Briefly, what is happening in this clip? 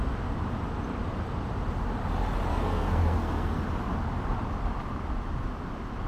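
Road traffic noise.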